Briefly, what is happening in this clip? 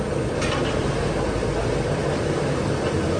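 Food frying and being stirred in a large metal cooking pot: a steady rumbling hiss, with scattered sharp scrapes and clinks of a metal spoon against the pot.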